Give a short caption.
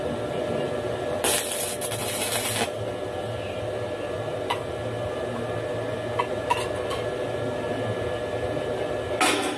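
Stick arc welding on a steel tube frame.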